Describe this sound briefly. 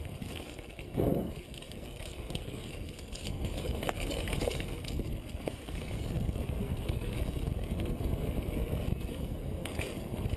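Downhill mountain bike running fast over a rough dirt trail: a steady rumble of wind buffeting the microphone and tyres on dirt, with a few sharp knocks and rattles from the bike over rocks.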